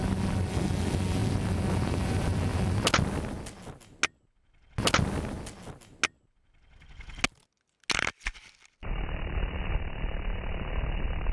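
Onboard drone audio: a steady rush of propellers and wind, then several sharp knocks with near-silent gaps as the drone tumbles and crashes. Near the end a new, duller steady propeller-and-wind rush begins.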